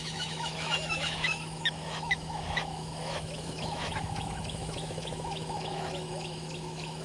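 Wildlife calling in the bush: many scattered short, high chirps and calls, with a steady low hum underneath.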